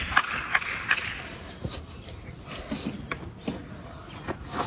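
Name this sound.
handclaps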